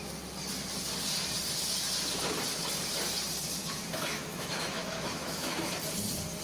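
Tata Hitachi hydraulic excavator running steadily while it tears into a brick and concrete building, with clattering and knocks of breaking and falling rubble.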